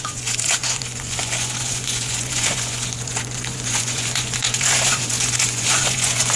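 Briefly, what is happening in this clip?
Packaging being unwrapped by hand, crinkling and rustling in irregular crackly handfuls throughout.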